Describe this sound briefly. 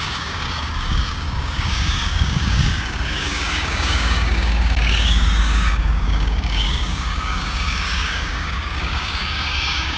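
Serpent SRX8 GTe 1/8-scale electric RC GT car's brushless motor whining, rising and falling in pitch as it accelerates and slows around the track.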